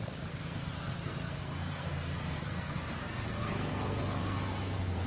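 Low, steady drone of a running motor, its pitch settling lower partway through.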